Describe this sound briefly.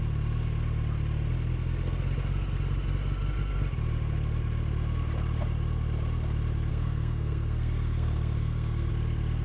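Yamaha FZ1's inline-four engine running at low road speed.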